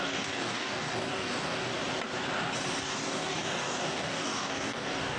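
PCB auto insertion machine running: a steady mechanical hiss and hum, with three sharp clicks about half a second, two seconds and five seconds in.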